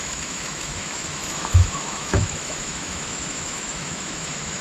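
Handling sounds on a fishing kayak: a sharp click at the start, then two dull thumps about half a second apart a little under two seconds in, over a steady faint high-pitched hum.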